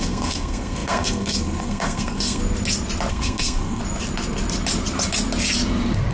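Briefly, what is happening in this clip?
Metal fork mashing a ripe banana in a plastic bowl: irregular scraping, clicks and taps of the fork against the bowl.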